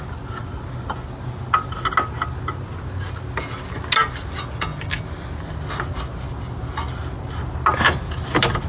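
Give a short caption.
Scattered metallic clicks and clinks as the wheel hub and brake rotor assembly is shifted by hand and lined up for its bolts.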